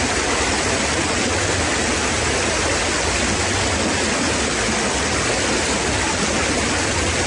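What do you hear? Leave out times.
Shallow stony river flowing steadily, a constant rush of water.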